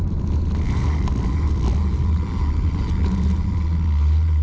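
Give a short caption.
Wind buffeting the microphone of a camera on a moving mountain bike, a heavy steady rumble, mixed with tyre noise on pavement and gravel and frequent small clicks and rattles from bumps in the path.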